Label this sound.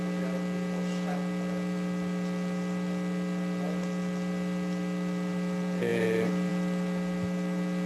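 electrical hum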